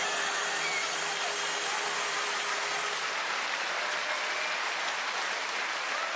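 Audience applauding, a dense and steady clapping.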